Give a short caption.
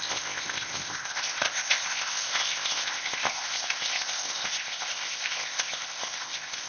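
Pabda fish sizzling steadily as they shallow-fry in hot mustard oil in a non-stick frying pan. Scattered light taps and scrapes come from a wooden spatula as the fish are turned.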